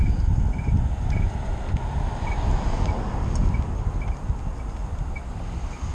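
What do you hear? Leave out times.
Wind rushing over the microphone and road rumble from a moving electric bike.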